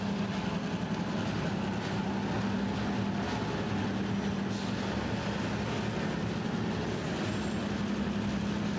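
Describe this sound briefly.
Several diesel switcher locomotives working together, their engines running under load as they haul a coke train close past.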